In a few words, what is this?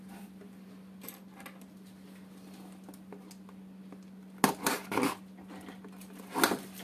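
cardboard box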